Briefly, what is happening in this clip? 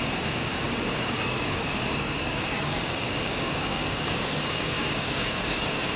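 Steady shopping-mall hubbub: indistinct voices over a constant hum.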